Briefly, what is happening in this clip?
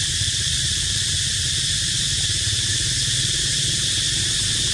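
Chorus of cicadas buzzing loudly and without a break, a high, even drone with a low rumble underneath.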